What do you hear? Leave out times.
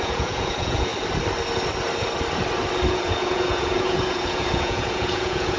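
iRobot Roomba i7 robot vacuum running while sitting in place: a steady motor hum with a thin high whine above it.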